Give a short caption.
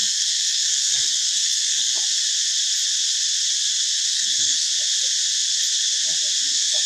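Steady, high insect chorus, an unbroken even drone.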